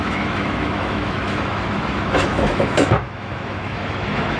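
Bread machine motor running as it kneads dough. About two and a half seconds in come a few knocks and then two sharp clacks, and after them the running sound is quieter.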